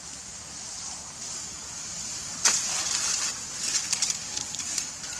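Dry leaf litter crackling and rustling: a sudden scuff about two and a half seconds in, then a run of short sharp crackles, over a steady high hiss.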